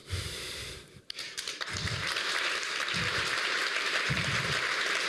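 Audience applauding, the clapping swelling about a second in and then holding steady.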